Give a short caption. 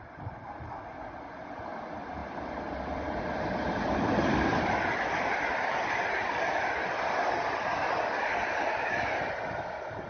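An EP08 electric locomotive-hauled train passing at speed.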